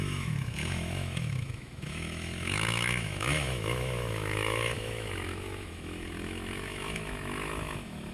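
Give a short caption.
Dirt bike engines running: a steady idle underneath while an engine revs up and down, its pitch rising and falling, as a bike climbs a steep sandy slope.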